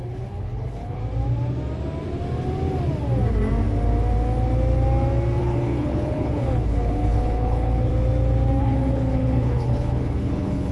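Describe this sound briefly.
Solaris Urbino 18 IV articulated bus's DAF diesel engine and Voith Diwa 6 automatic gearbox pulling away and accelerating.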